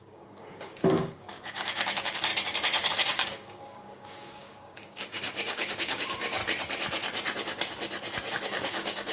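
Whole nutmeg being grated on a small grater: quick, even rasping strokes, about four a second, in two runs with a short pause between, after a single knock about half a second in.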